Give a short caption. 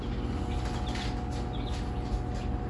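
A few faint, short bird chirps over a steady low hum and rumble, with soft scattered clicks.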